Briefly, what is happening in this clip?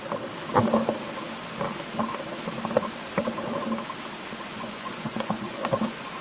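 Irregular faint clicks and crackles, a few louder than the rest, over a faint steady hum.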